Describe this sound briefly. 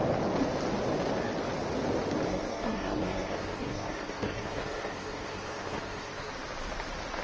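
Heavy rain pouring down in a thunderstorm.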